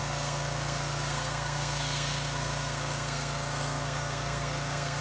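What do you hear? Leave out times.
Gas-engine pressure washer running steadily, its engine drone mixed with the hiss of the high-pressure water spray.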